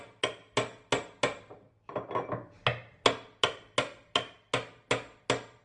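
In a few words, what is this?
hammer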